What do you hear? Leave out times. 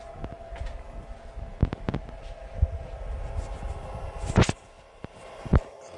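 Footsteps and handling noise while walking indoors with a hand-held camera, with a few sharp knocks or clicks.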